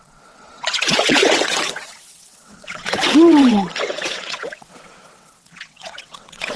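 A hooked bass thrashing and splashing at the water's surface beside a kayak, in two bursts of splashing about a second and three seconds in, the second the loudest. A short falling tone sounds over the second splash.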